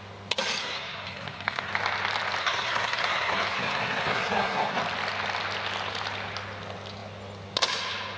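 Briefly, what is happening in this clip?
10 m air rifle shots in a large shooting hall.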